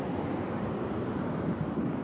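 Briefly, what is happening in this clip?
Steady jet engine noise from the Snowbirds' formation of CT-114 Tutor jets passing overhead.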